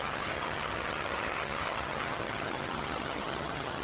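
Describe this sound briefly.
Rocky woodland brook rushing steadily over stones and small cascades.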